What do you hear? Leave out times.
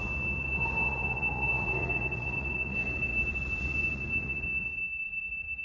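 A single high-pitched pure tone held perfectly steady at one pitch, without fading.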